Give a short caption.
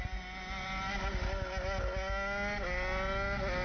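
Honda CR125 two-stroke single-cylinder engine of a shifter kart, heard from on board, revving hard through the gears: its pitch climbs again and again, dropping back at each gear change or when the throttle comes off for a corner.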